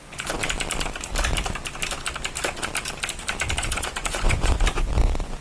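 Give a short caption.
Typing on a computer keyboard.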